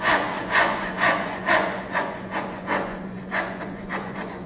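Crosscut-toothed back saw sawing across the grain of a board to cut off the half-pin waste of a dovetail, in even strokes about two a second that grow fainter and stop near the end.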